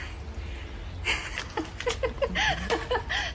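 A woman laughing in a run of short, breathy bursts, beginning about a second in.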